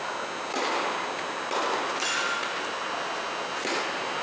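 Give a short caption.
Tennis rally.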